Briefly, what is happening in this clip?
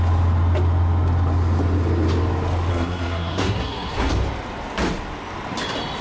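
Inside a stopped JR West 221 series electric train.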